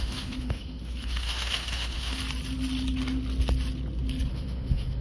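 Dry fallen leaves rustling and crinkling as a hand works among them close to the ground, with small scattered clicks of handling.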